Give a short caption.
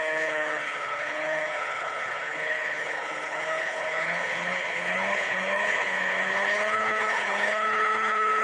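Snowmobile engine idling.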